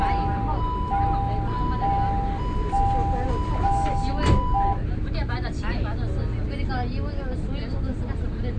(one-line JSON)
{"title": "Hongkou District, Shanghai - Line 10(Shanghai metro)", "date": "2013-11-21 16:59:00", "description": "From East Nanjing Road to Tongji University station, The sound of the crowd, Train broadcast messages, Binaural recording, Zoom H6+ Soundman OKM II", "latitude": "31.27", "longitude": "121.49", "altitude": "9", "timezone": "Asia/Shanghai"}